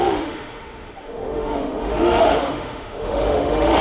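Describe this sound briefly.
Side-by-side UTV engine revving hard and backing off again and again as it runs a dirt obstacle course.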